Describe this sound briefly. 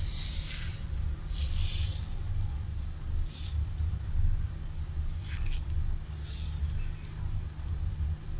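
Steel ladle spreading flour batter in circles over a hot, oiled cast-iron tawa: a series of short hissing scrapes, about five, over a steady low hum.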